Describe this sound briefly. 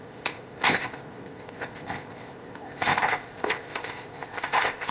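Plastic clicks, knocks and clatter from the casing and scanner lid of an HP LaserJet multifunction printer being taken apart by hand and with a screwdriver.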